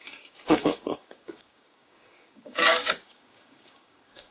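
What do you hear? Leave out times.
Vintage power hacksaw cutting steel square tube.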